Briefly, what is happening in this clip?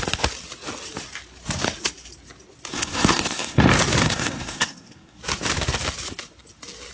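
Pigeons flapping their wings in repeated short, noisy flurries with pauses between.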